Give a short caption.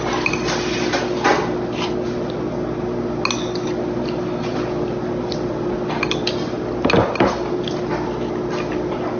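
Dishes knocking and clinking on a stone kitchen countertop: scattered light clicks.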